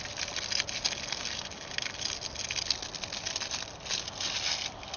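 Thin plastic film wrappers on individually wrapped slices of melting cheese crinkling and rustling as they are peeled off by hand, in quick irregular crackles, a little louder about four seconds in.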